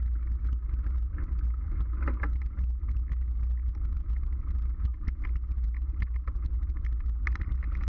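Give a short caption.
Mountain bike ridden along a dirt forest trail: steady, loud wind and rolling rumble on the bike-mounted camera's microphone, with scattered clicks and rattles from bumps in the trail.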